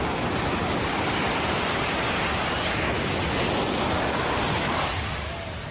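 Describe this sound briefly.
Small ocean waves breaking and washing up a sandy beach.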